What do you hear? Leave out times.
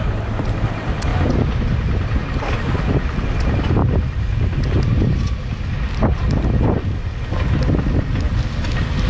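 Street traffic on a rain-wet road at an intersection: passing cars and scooters and a steady low engine hum.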